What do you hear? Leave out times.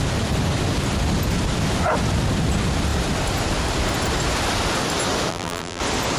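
Steady rush of ocean surf and wind on the microphone, with a few short, high dog yips.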